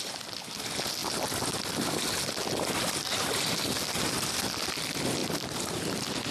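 Wind buffeting the microphone, with seawater sloshing and swishing around legs wading through shallow water; it grows louder about a second in.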